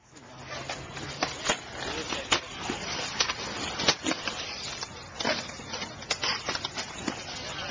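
Kick scooter wheels rolling on concrete, with several sharp clacks as the deck and wheels strike and land on the ground.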